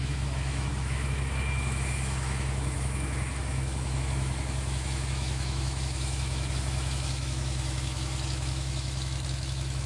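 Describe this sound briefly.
MXS aerobatic plane's piston engine and propeller running steadily at an even, unchanging pitch.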